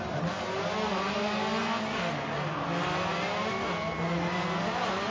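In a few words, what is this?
rally car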